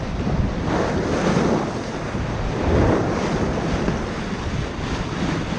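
Water rushing and splashing along the hull of a Hallberg-Rassy 54 sailing yacht under sail upwind, with wind buffeting the microphone. The swish of water swells about half a second in and again about two and a half seconds in.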